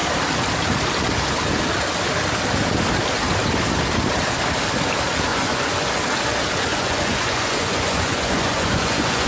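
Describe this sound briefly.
Steady rush of a waterfall plunging into its pool.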